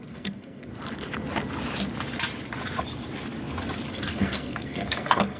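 Screwdriver and gloved hands working the wire terminals on a water heater's thermostat: a dense run of irregular small clicks, scrapes and rustles.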